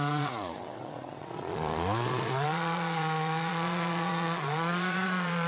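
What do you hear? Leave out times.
Small New West 628 two-stroke chainsaw with a 26-inch bar cutting wood, its engine pitch wavering up and down as the load on the chain changes.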